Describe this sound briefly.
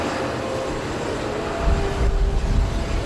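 A steady roar of wind in a blizzard.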